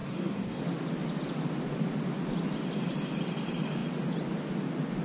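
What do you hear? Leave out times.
A high-pitched buzzy call from a small animal.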